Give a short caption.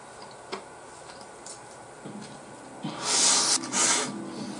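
Eating sounds.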